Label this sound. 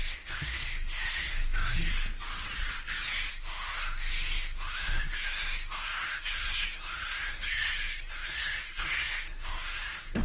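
lint roller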